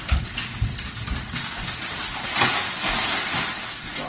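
Footsteps thudding on a hard floor, then the crinkling rustle of a flower bouquet's plastic wrapping as it is carried off, with a louder rustle about two and a half seconds in.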